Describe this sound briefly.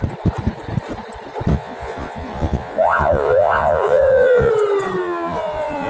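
Fire engine siren.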